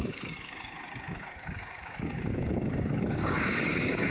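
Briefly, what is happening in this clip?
Belarus 820 tractor's diesel engine running while its mounted bale wrapper works.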